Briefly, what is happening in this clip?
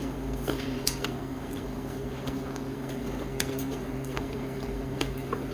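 Soft chewing and squishy mouth and finger sounds of people eating a buttery boiled onion and boiled eggs by hand, with scattered small clicks.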